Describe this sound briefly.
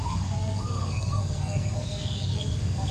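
Outdoor forest ambience.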